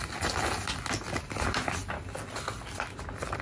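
Folded paper instruction leaflet being unfolded by hand, crinkling throughout, with a few sharp paper snaps as the folds open.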